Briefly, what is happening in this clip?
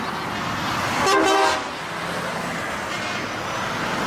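Trucks driving past sounding air horns, with engine and tyre noise underneath.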